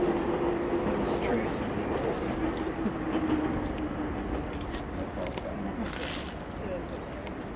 Hase, Kamakura-shi, Kanagawa-ken, Japonia - Kamakura view
Recorded at a viewing spot at Hasedera. You can hear tourists, nearby sea, ad a local train, running below. Recorded with Zoom H2n.
Kanagawa-ken, Japan